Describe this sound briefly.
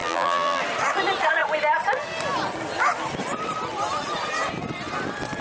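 Dogs barking during a flyball race, over a constant din of people's voices and calls.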